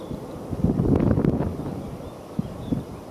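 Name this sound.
wind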